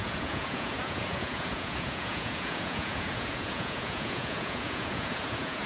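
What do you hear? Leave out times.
Steady rushing of water through a small hydroelectric turbine, a constant noise with a heavy low rumble.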